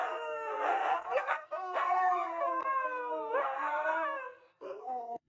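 Husky howling in a string of long, wavering howls that glide up and down in pitch, breaking off shortly before the end.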